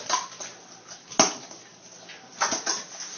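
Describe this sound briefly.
A series of sharp clicks and knocks at irregular intervals.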